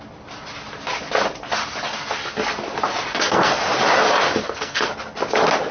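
A large sheet of wallpaper rustling and crackling as it is lifted, held up and pressed against the wall. The irregular rustles start about half a second in and come more thickly and loudly through the rest of the stretch.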